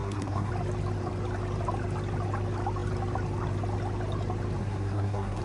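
Aquarium water bubbling and trickling steadily, as from a running sponge filter, over a steady low hum.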